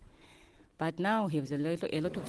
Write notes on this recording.
...we discover that the issue of getting water for the family will be an issue not easily understood by listeners from places where water flows continuously from taps... so we asked Lucia to try again, focusing just on the issue of water... the workshop was convened by Zubo Trust, Zubo Trust is a women’s organization bringing women together for self-empowerment.